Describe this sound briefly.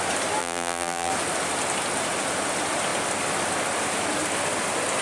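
Steady heavy rain pouring down on the ground and surroundings, an even hiss with no let-up.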